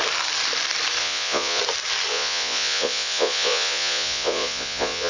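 Cauliflower florets frying in hot oil with shallots and curry leaves, giving a steady sizzle in a metal pan. A metal spoon clinks and scrapes against the pan at irregular moments as the florets are stirred.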